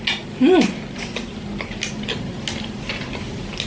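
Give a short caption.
Nerite snail shells in garlic butter clicking against each other and against a metal pick as the meat is picked out, with small chewing and mouth noises.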